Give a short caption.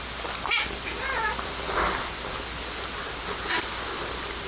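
A domestic cat talking in a string of short meows and chirps, about eight brief calls in bursts.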